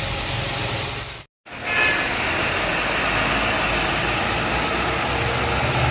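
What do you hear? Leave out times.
Road traffic on a rain-wet road.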